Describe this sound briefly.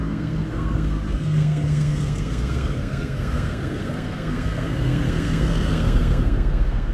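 Road traffic running beside the walker.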